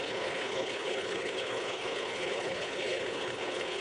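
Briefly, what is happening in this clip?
Electric stand mixer running steadily at its lowest speed, beating cookie dough as flour is added a little at a time.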